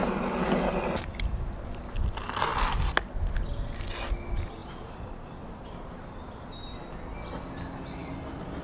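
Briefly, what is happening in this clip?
Raw beef being cut with a knife and the membrane being peeled off a raw liver by hand on a wooden board.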